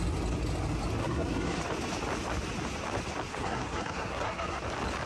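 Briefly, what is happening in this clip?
Train No. 51 running along the track with a steady rumble.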